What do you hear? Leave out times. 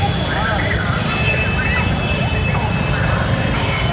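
Busy street crowd: many voices talking at once over a steady rumble of motorbike and scooter traffic, with vehicle horns tooting again and again.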